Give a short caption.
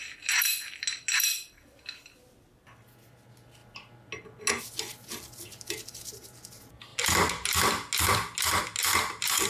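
Metal parts of an old Hitachi disc grinder and hand tools clinking and tapping on a hard surface, in scattered single clicks.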